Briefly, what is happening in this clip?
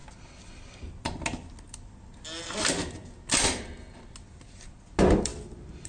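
Several short bursts of rattling hammering from a Makita 18V cordless impact driver loosening the mower's oil drain plug, mixed with knocks and clatter as a plastic drain tray is set under the mower.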